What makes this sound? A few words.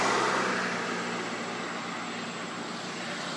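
vehicle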